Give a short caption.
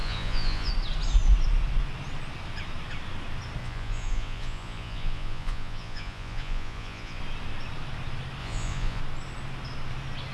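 Wind buffeting the microphone with a steady rumble and rushing noise, while small songbirds chirp in short, quick notes in the background.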